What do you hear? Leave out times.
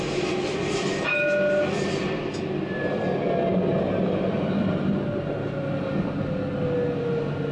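Tram running on rails, with whining tones from its drive that glide up and down as it speeds up and slows.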